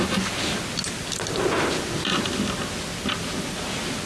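A handful of faint, scattered clicks of small metal parts being handled and fitted during assembly of an aluminium-and-steel model engine kit.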